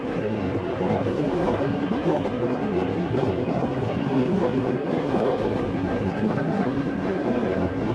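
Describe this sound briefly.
Harley-Davidson V-twin motorcycle engine running at a steady cruising speed, with wind rushing over the microphone.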